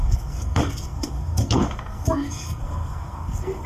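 Three sharp thuds, the loudest in the middle, from a football being kicked in a bicycle-kick attempt and hitting the ground, over a steady low rumble.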